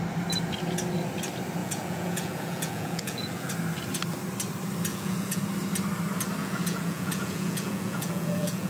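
Steady low hum of running shipboard machinery with a fast, even ticking, about three ticks a second, over it. The sound drops out briefly at the very start.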